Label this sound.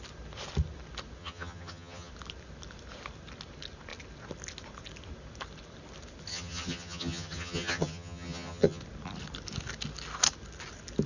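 dog chewing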